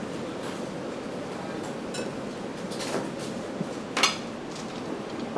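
Kitchen dishes and utensils clinking: a few sharp clatters of bowls and a ladle over a steady rushing kitchen background, the loudest clinks about four seconds in and near the end.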